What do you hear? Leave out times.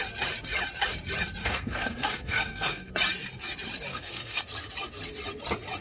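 Kal koduva fish being scaled with a knife.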